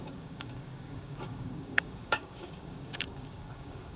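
A few scattered sharp clicks and knocks from handling an opened beehive and bee smoker, the loudest about halfway through.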